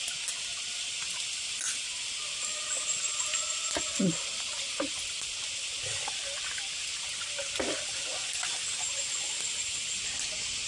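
Steady high hiss of forest insects with a faint thin whine above it, broken by a handful of short sharp clicks and snaps, the loudest about one and a half seconds in, as crab shell is broken apart by hand while eating.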